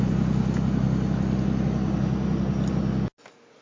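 Steady low drone of a vehicle's engine and road noise heard from inside the cab while driving. It cuts off abruptly about three seconds in, leaving faint room tone.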